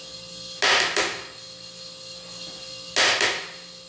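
A spatula knocked sharply against a small dish to shake margarine off into a mixing bowl. It comes in two quick groups of two or three knocks each, about a second in and again about three seconds in.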